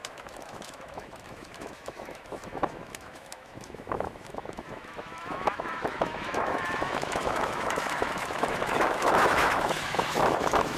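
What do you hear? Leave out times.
Enduro motorcycle engine approaching and revving.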